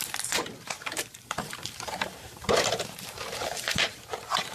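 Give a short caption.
Clear plastic toy packaging and its cardboard backing card being handled and pulled about, giving irregular crinkling and crackling with several louder snaps.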